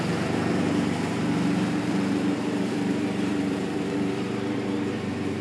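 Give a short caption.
Honda self-propelled walk-behind lawn mower's single-cylinder four-stroke engine running steadily while mowing grass.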